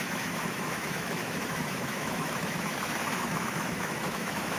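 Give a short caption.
Freight train of covered hopper cars rolling past close by: a steady rumble of steel wheels on rail, with a faint high whine running under it.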